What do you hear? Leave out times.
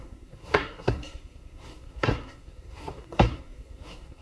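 Knife chopping sweet potato into chips on a cutting board.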